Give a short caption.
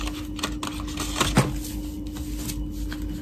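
Wax crayon scratching and rubbing on paper as a drawing is coloured in, over a steady low hum.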